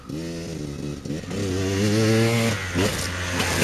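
Dirt bike engine accelerating toward the listener, its pitch climbing and dropping back several times as it shifts up. It grows louder until it passes close by near the end.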